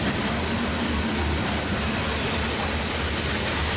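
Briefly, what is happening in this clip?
Freight train of covered hopper cars rolling past, a steady rumble and clatter of wheels on rail.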